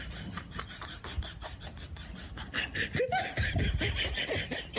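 A person laughing in fast, breathy bursts that grow louder about halfway through.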